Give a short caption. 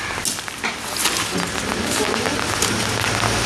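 Irregular sharp clicks and knocks over a steady low hum.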